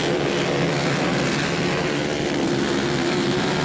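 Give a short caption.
Several 150 cc racing kart engines running together at high revs. The pitch keeps rising and falling as the karts accelerate out of corners and lift off into them.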